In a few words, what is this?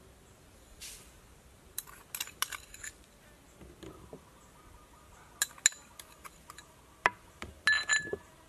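mortar and pestle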